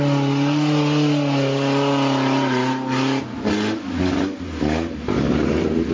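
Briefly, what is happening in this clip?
Mud buggy engine held at high revs as the buggy churns through a deep mud pit, its pitch wavering up and down.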